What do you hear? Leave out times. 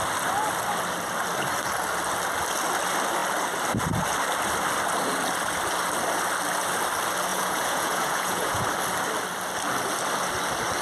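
Steady rushing of a flood-swollen river's fast, muddy water.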